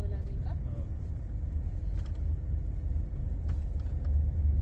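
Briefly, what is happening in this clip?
Steady low rumble of a car driving on a road, engine and tyre noise as heard inside the cabin.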